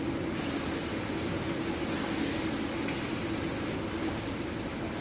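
Steady mechanical hum of an indoor pool room's air handling, with a constant low tone under it and a few faint splashes of water.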